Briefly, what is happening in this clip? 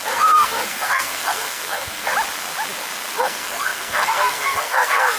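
Many Alaskan husky sled dogs yipping, whining and barking together in short overlapping calls.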